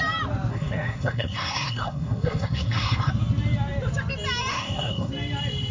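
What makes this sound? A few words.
shouting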